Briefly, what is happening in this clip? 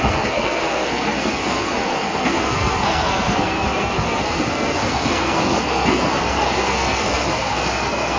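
Empty sugarcane bins of a cane train rolling past on narrow-gauge tramway track: a steady rumble and rattle of wheels and bins.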